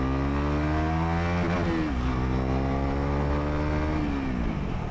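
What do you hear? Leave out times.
KTM Duke 250's single-cylinder four-stroke engine through an aftermarket exhaust, heard from the saddle.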